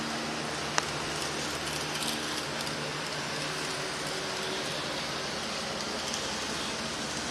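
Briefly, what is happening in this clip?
Steady whirring hum of N-scale model trains running on a layout, with a couple of sharp clicks.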